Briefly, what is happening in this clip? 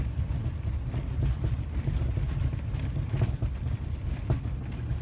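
SOCATA TB200's four-cylinder Lycoming piston engine and propeller running at low power, heard inside the cockpit while the aircraft rolls over a grass strip, with irregular knocks and rattles from the bumpy ground.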